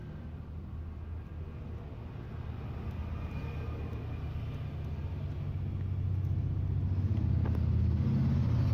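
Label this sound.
vehicle engine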